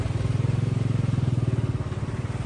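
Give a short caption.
A vehicle engine running steadily at an even pace.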